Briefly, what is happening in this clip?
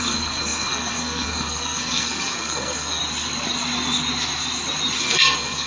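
Insects chirping steadily in the background, an even, high, pulsing trill.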